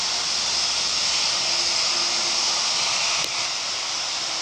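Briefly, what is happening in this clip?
Baseball pitches popping into a catcher's leather mitt.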